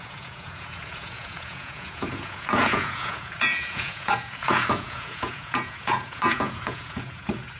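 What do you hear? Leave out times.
Metal spoon stirring and scraping chilli paste in a metal pan.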